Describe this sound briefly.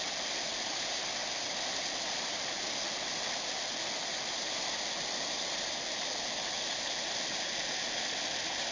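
Shallow mountain stream rushing over rocks.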